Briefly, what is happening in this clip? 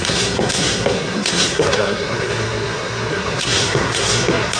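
Paintball markers firing: sharp pops in quick volleys.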